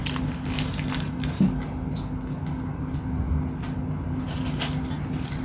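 Close-up chewing and mouth sounds of a child eating a fried chicken sandwich: irregular small clicks and squishes, over a faint steady low hum.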